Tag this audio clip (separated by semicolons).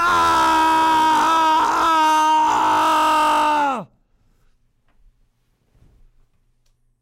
weep; grief; scream; pain; shout; yell; man